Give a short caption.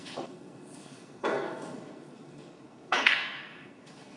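Snooker balls clacking: the cue tip striking the cue ball and balls hitting one another. About six sharp clacks, some in quick pairs, each trailing off briefly.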